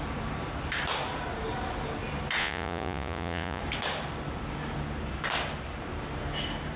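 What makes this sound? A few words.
hand clap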